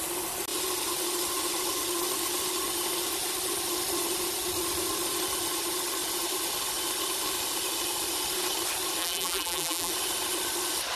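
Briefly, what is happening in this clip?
Log band sawmill running and cutting through a large wooden slab: a steady high hiss of the blade in the wood over the machine's hum.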